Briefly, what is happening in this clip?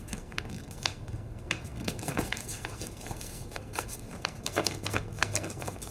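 A sheet of paper rustling and crinkling as hands fold it and press down the creases, with irregular sharp crackles and light taps throughout.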